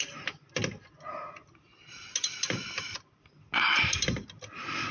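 Hand tools and metal parts clicking and clinking against each other in an engine bay, in a few short clusters, with a louder clatter about four seconds in.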